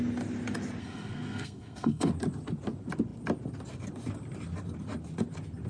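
A pine board shifted on a wooden table, then a quick-release bar clamp set on the wood and tightened: a string of sharp clicks and knocks, the loudest about two seconds in.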